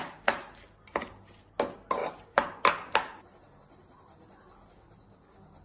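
A plastic spatula knocked against the rim of a speckled enamel pan, about nine sharp taps over three seconds, shaking off chopped onion.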